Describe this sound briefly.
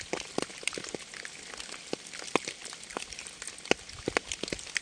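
Rain falling: a steady hiss with many irregular, close drops ticking onto a surface.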